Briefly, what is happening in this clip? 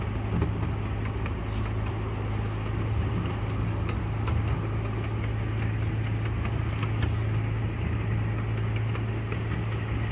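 Steady drone of a large engine running at a constant speed, with a strong low hum and a few sharp clicks.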